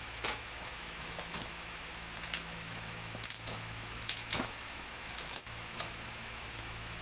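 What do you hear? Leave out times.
Hands handling and turning a cardboard shipping box with a clear plastic pouch on its lid, giving scattered clicks, crinkles, taps and scrapes while searching for where the box opens.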